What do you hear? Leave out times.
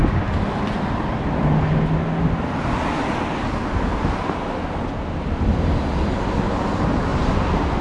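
Street traffic.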